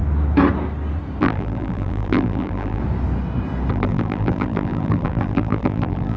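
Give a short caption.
A fireworks display going off.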